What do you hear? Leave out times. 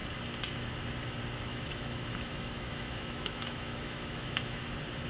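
Wood fire of teepee-stacked firewood burning in a firepit, crackling steadily with irregular sharp snaps and pops, a few of them much louder than the rest.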